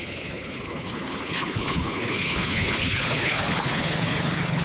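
Wind buffeting the microphone over road noise. About four seconds in, a motorcycle engine's steady hum comes in and grows louder as it approaches.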